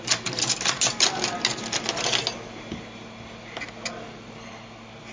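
Rapid, irregular clicking and scraping of a smartphone's small plastic and metal internal parts being handled and pried by hand, for about three seconds, then a few faint ticks.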